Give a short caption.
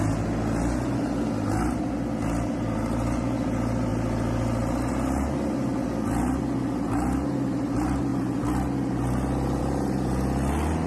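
Deutz F4L913 air-cooled four-cylinder diesel engine running on a test stand just after starting, with its engine speed shifting a few times and occasional sharp clicks over the steady running.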